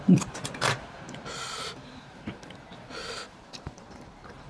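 Someone eating: scattered soft clicks of chewing and mouth sounds, with two short breathy hisses.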